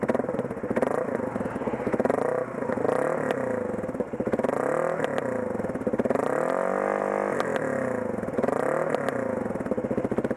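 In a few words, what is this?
motorcycle engine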